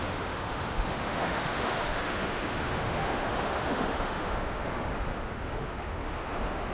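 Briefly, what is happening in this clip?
Small Gulf of Mexico waves breaking and washing up the shore in gentle surges.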